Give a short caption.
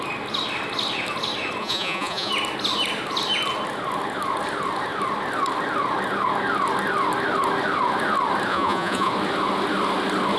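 Electric multiple-unit local train (Bombardier MEDHA three-phase EMU) approaching with a low steady hum.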